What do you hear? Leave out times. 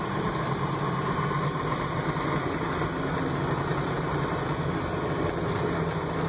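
John Deere tractor's diesel engine running steadily as the tractor drives along, heard from inside the cab.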